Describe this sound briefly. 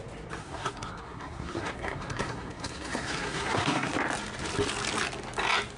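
Cardboard box and its packing being handled and shifted.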